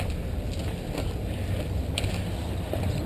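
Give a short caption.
Wind buffeting a bike-mounted camera's microphone and bicycle tyres running over cracked pavement: a steady low noise with a few light clicks and rattles.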